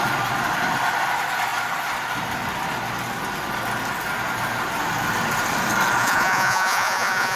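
Marx 999 toy train locomotive and its tin litho cars running around a loop of old Marx tinplate track, a steady mechanical running sound that gets a little louder about five and a half seconds in.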